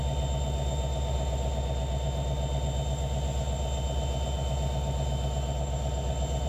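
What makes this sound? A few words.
diesel locomotive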